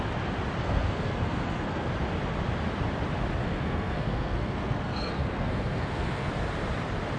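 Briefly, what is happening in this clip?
Steady rushing noise of surf and wind on the microphone, with no distinct engine note.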